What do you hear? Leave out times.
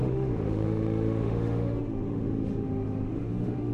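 Motorcycle engine running while riding, heard from the rider's seat.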